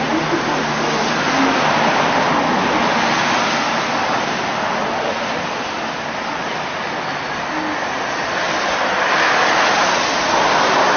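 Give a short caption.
Road traffic on a rain-wet city street.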